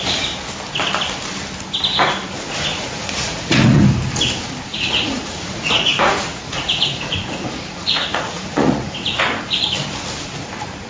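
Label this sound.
duckling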